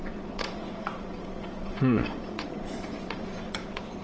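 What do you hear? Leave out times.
A metal spoon clinking a few times against a ceramic bowl.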